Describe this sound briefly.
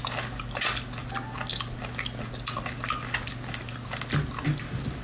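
Close-miked eating sounds: wet chewing and smacking bites of a sauce-dipped sea cucumber.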